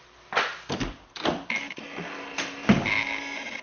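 An interior door being unlatched and swung open: several clicks and knocks, with a thin squeak near the end.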